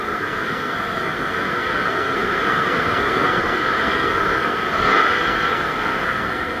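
Ocean surf washing and breaking over a rock ledge: a steady rush of water that swells, with one louder wave breaking about four and a half seconds in.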